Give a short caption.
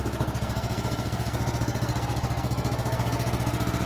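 The 20 hp Loncin petrol engine of a Bernards STG300 stump grinder, running just after its electric start.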